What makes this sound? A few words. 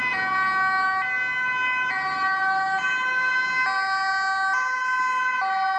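ambulance siren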